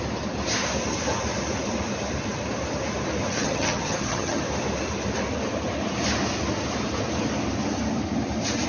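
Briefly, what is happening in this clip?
Tractor-driven axial-flow paddy thresher running steadily while threshing rice, its drum noise mixed with the tractor engine's drone.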